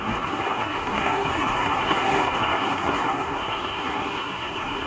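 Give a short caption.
Steady road noise inside a moving car.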